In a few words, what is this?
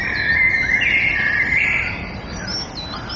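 songbird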